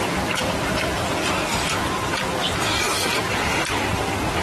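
A person eating roasted frog: irregular sharp mouth clicks and crunches from chewing, about six in the few seconds, with a brief rustle about three seconds in as the frog is pulled apart by hand.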